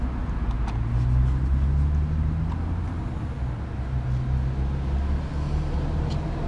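Low, steady engine rumble with a hum that swells and fades, like a motor vehicle running nearby. A few light clicks sound near the start and again about six and a half seconds in.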